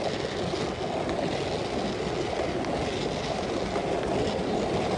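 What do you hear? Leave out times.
Longboard wheels rolling along a paved path, a steady rolling noise that swells and eases with speed, with occasional sharp clicks.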